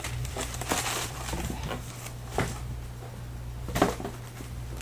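Handling noise from a suede sneaker being turned over in the hands: rustling for the first couple of seconds, then two sharp knocks, the second about four seconds in, over a steady low electrical hum.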